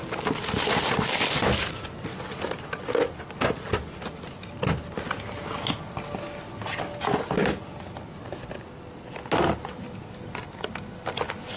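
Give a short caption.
Plastic shrink wrap being torn and crumpled off a DVD box set.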